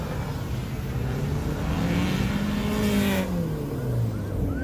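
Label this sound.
car engine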